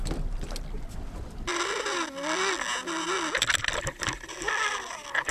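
Wind and water noise on an open boat, cut off about two seconds in by underwater sound: a wavering, buzzing whine with several sharp knocks.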